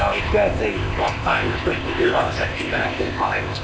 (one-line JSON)
{"title": "Silverstone Circuit, Towcester, UK - british motorcycle grand prix 2022 ... moto grand prix ... ...", "date": "2022-08-06 14:10:00", "description": "british motorcycle grand prix 2022 ... moto grand prix qualifying one ... outside of copse ... dpa 4060s clipped to bag to zoom h5 ...", "latitude": "52.08", "longitude": "-1.01", "altitude": "158", "timezone": "Europe/London"}